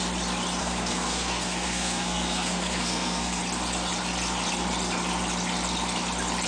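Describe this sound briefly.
Aquarium filter running: a steady trickle and splash of water over a constant low hum from the pump.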